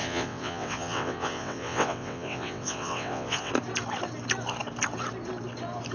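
A person biting and chewing a mix of powdery shaved ice and crushed ice: irregular sharp crunches, several a second, some much louder than others.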